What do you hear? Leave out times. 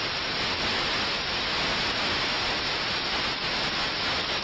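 Loud, steady hiss of static noise, even from low to high with no change and no other sound through it.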